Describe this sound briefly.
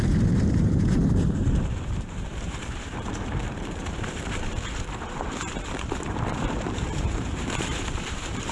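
Wind rushing over a hand-held action camera's microphone as it moves along on a Onewheel electric board.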